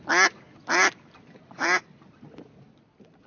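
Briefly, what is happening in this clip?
Ducks quacking.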